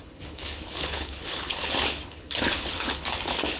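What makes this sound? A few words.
paper bag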